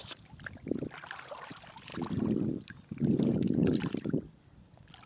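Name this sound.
water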